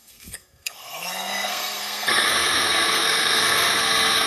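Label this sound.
heat gun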